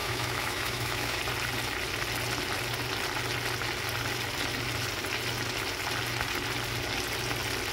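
Shrimp frying in olive oil and marinade in a nonstick skillet: a steady, even sizzle with the pan liquid bubbling, over a faint low hum.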